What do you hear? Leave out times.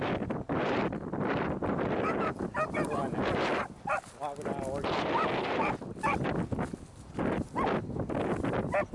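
Gusting wind buffeting the microphone in swells and lulls, with dry grass and brush rustling and crackling as they are walked through.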